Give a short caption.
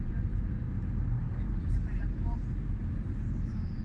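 Steady low engine and tyre rumble of a moving road vehicle, heard from inside as it drives along. A few brief high, falling whistles sound over it now and then.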